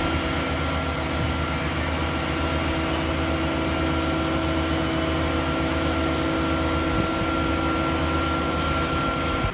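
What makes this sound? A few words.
crane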